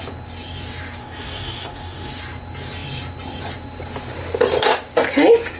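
Bone folder drawn along the groove of a scoring board, pressing a score line into thick card: a faint scraping rub. About four and a half seconds in, louder clatter and knocks as the card and tool are handled.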